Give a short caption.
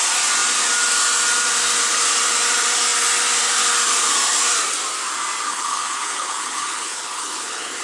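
Handheld hair dryer blowing steadily, drying a wet cat's fur.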